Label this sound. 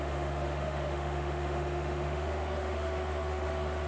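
skid steer engine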